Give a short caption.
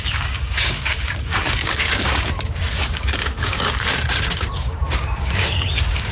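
Plastic mushroom grow bags rustling and crinkling as oyster mushrooms are pulled off them by hand.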